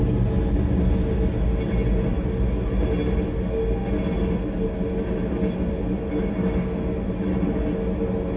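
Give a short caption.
Freight train cars rolling past on the rails: a steady rumble of wheels on track, with a few held steady tones over it.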